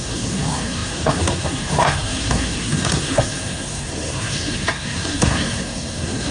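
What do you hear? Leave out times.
Chopped tomatoes, onion, garlic and pork sautéing in oil in a wide pan, sizzling steadily. A plastic spatula stirs them, knocking and scraping against the pan in frequent sharp clicks.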